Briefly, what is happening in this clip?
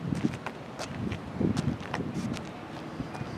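Footsteps on asphalt as the person filming walks, with light wind on the microphone and scattered small knocks.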